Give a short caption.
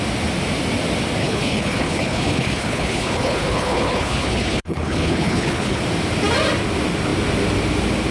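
Floodwater rushing through a river barrage, a dense steady roar mixed with wind on the microphone.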